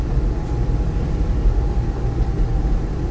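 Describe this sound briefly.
SEPTA Market–Frankford Line subway-elevated train car in motion, heard from inside the car: a steady low rumble of wheels and running gear, with a faint whine that slowly falls in pitch as the train slows toward a station.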